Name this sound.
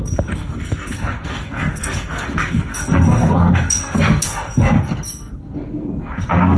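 dog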